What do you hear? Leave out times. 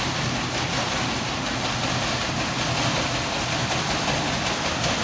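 Three-screen vibrating sieve running, a steady mechanical rattle over a constant low hum as grain is shaken through its screens.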